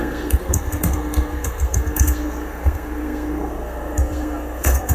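Keystrokes on the Asus Eee PC 701's small laptop keyboard as a short command is typed: scattered soft key clicks, with a few sharper, louder keystrokes near the end.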